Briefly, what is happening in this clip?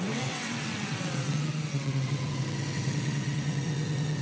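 Nissan Skyline GT-R R33's RB26DETT inline-six idling steadily.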